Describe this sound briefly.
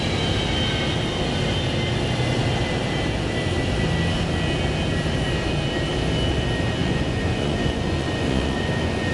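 McDonnell Douglas MD-82's rear-mounted Pratt & Whitney JT8D turbofans running while the jet taxis.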